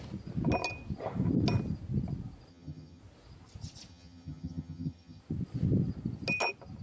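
Metal spoon clinking against a small glass bowl, with soft knocks and rustles of handling in between. The two clearest clinks ring briefly, about a second in and near the end.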